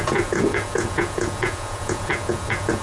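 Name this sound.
ventriloquist dummy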